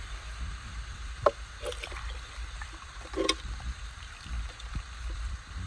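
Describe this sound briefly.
Shallow mountain stream running steadily, with a handful of short knocks and splashes, typical of rocks being shifted in the water.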